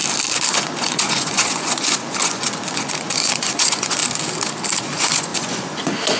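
Scissors snipping through a sheet of thin Zig-Zag rolling paper in a run of short, crisp cuts, followed by a few sharp clicks near the end.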